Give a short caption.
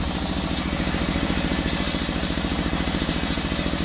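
A stationary single-cylinder diesel engine runs steadily, driving a bench circular saw blade.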